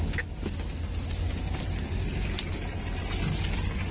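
Komatsu PC200 excavator's diesel engine idling with a steady low rumble. A sharp click about half a second in, and a fainter one later.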